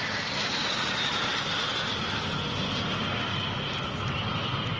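A formation of four L-39 Albatros jet trainers flying past, their single turbofan engines giving loud jet noise with a high whine that slowly falls in pitch as they go by.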